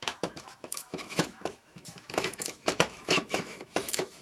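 Rummaging: a quick, irregular run of rustles and small clicks from things being handled close to the phone's microphone.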